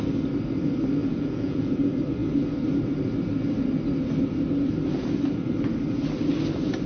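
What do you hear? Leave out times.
A steady low machine hum.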